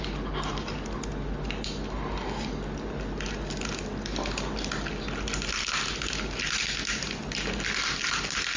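Biting and crunching into chili-coated shell-on seafood. Scattered crunches at first, then dense, loud crackling crunches through the second half.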